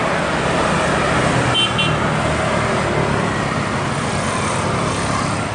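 Steady din of car and motorcycle engines around a busy quay, with a brief high beep like a vehicle horn about two seconds in.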